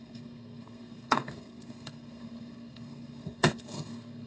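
A spatula scooping thick, hot cornflour paste out of a non-stick frying pan, with two sharp knocks of the spatula against the cookware, one about a second in and one near the end.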